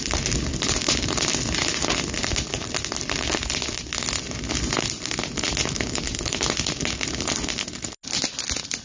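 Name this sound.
rake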